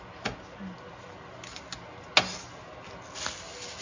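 Kitchen knife chopping green onion on a wooden cutting board: a few separate knife strikes, the loudest about halfway through. A plastic bag rustles near the end.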